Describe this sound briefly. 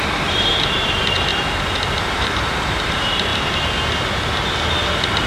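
Steady low rumble of outdoor background noise, like distant traffic, with faint short high chirps now and then.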